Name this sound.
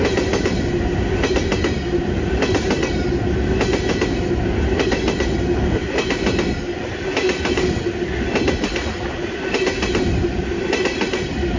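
freight train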